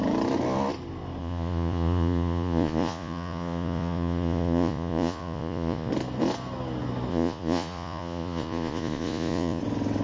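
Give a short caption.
Suzuki RM125 two-stroke single-cylinder dirt bike engine heard from the bike itself, revving up and down with the throttle at trail speed. Repeated clattering and rattling runs through it as the bike crosses rocks and ruts.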